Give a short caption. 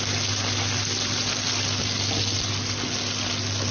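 Chopped onions and tomatoes sizzling in hot oil in a kadhai while being stirred with a spoon, over a steady low hum.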